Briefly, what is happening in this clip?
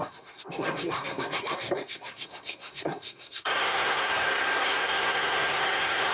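A thin hand file rasping in quick strokes inside the hole of a cast-iron vise base.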